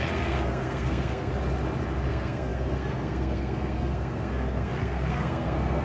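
Light aircraft's piston engine and propeller running steadily: a low, even drone with a fine flutter.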